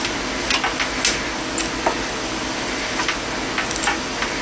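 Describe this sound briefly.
A kitten batting a plastic pen around on a desktop: irregular light clicks and taps.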